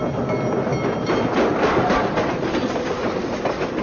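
Nickel Plate Road No. 587, a 2-8-2 Mikado steam locomotive, running past close with its train, the wheels clacking over the rail joints from about a second in. It is loudest about two seconds in.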